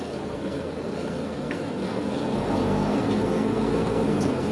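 Mercedes-Benz Citaro G articulated bus's engine running on the move, heard from inside the cabin, growing louder about halfway through as it pulls harder.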